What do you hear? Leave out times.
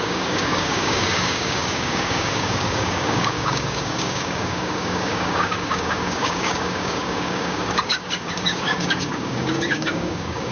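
Steady street traffic noise, with occasional clucks from caged chickens and short knocks and rattles as the wooden-and-wire chicken cages are handled.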